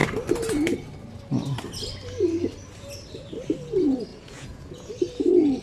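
Domestic pigeons cooing: a series of short, low coos, each bending up and then down in pitch, about eight in all with gaps between them.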